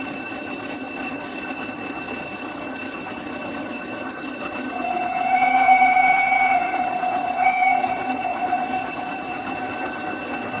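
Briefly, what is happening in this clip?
Steam locomotive approaching along the line.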